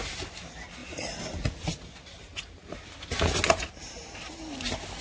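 Rustling and scuffling from American Bully puppies moving on a blanket in a plastic tub, loudest about three and a half seconds in, with a short faint falling whine near the end.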